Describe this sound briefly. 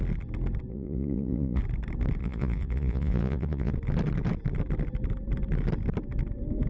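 Road traffic: cars driving past on a busy street, a steady wash of engine and tyre noise with engine notes rising and falling as vehicles pass.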